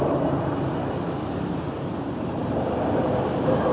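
Police helicopter flying overhead in the dark, its rotor and turbine giving a steady drone.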